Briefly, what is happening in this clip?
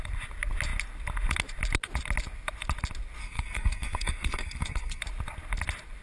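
Irregular knocks, clicks and rattles from an action camera strapped to a dog's harness, jostled with every step as the dog moves down wooden porch steps and out onto grass.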